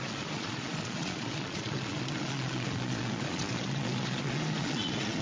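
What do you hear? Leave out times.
Chive rice cakes (Nom Kou Chhay) sizzling in hot oil in a wide steel frying pan: a steady, rain-like crackle.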